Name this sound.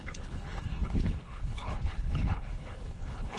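dog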